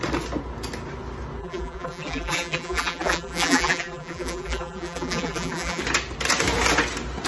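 Rustling and crinkling of plastic packaging, with quick irregular clicks and taps of hard plastic parts, as an electric dish-scrubber brush set is handled.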